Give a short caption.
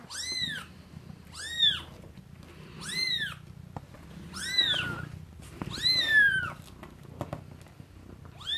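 Newborn kitten squealing for its mother.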